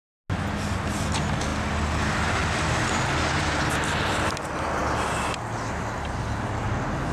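Steady street ambience like road traffic, a continuous noisy wash with a low rumble, cutting in suddenly out of silence about half a second in, with a few faint clicks.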